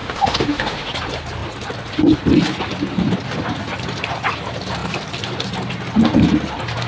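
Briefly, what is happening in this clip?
Water running from an outdoor tap onto a wet concrete floor as lengths of banana stem are rinsed under it. Two pairs of short, sharp sounds stand out.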